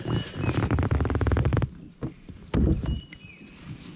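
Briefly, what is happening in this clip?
Water splashing and sloshing in irregular bursts beside a kayak as a hooked pike is worked alongside and scooped up in a landing net, with quieter stretches between the bursts.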